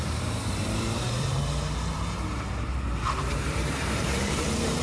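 Mk6 Volkswagen Golf GTI's turbocharged 2.0-litre four-cylinder accelerating away hard, its engine note rising in pitch for about three seconds, dropping at an upshift, then rising again in the next gear.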